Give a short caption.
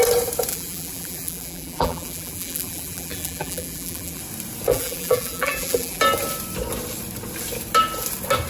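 Chopped red onion sizzling in hot oil in an enamel saucepan, with a wooden spatula knocking against the pot as it is stirred.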